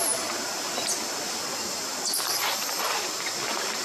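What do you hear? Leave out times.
Forest ambience: a steady high insect drone with a few short high chirps and scattered faint ticks and rustles.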